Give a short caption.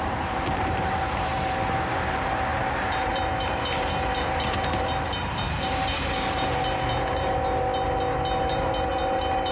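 Approaching Norfolk Southern freight locomotive's air horn sounding long blasts broken by short gaps.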